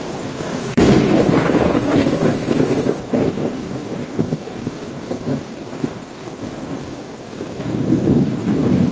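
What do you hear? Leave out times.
Steady rain with thunder.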